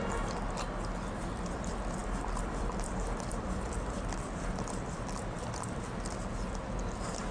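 Dog licking a glass bowl clean after a fried duck egg, its tongue and teeth making quick, irregular little clicks and smacks against the glass.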